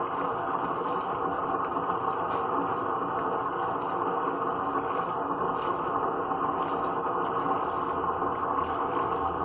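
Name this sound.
noise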